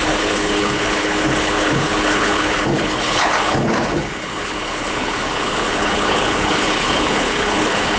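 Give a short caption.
Hook-lift truck's diesel engine running steadily under load, driving the hydraulics as the hook arm pulls a full steel roll-off container up onto the truck bed; the driver judged the container still slightly too heavy.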